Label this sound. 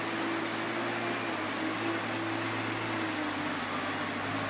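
wheel loader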